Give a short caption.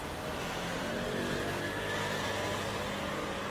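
Motor vehicle engine running steadily.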